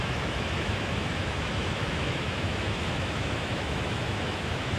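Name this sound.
ocean surf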